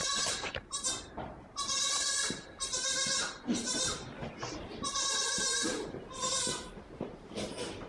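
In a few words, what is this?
goat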